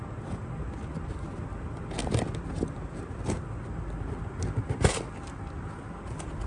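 Hands handling and opening a kraft cardboard box: a few short scrapes and light knocks of the cardboard, with the sharpest one about five seconds in as the fitted lid comes off.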